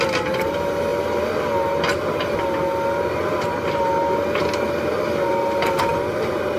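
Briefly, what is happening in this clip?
JCB 3DX Super backhoe loader's diesel engine running under load as the backhoe arm works, with a steady whine that wavers and dips slightly in pitch.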